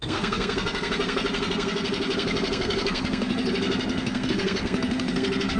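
A 10 HP belt-driven reciprocating air compressor, its cylinder heads freshly serviced, starts abruptly about a quarter second in. It then runs with a fast, even mechanical clatter over a steady hum.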